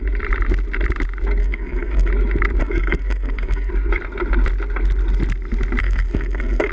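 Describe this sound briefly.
Bicycle ridden fast over rough grassy ground: a heavy steady wind rumble on the microphone.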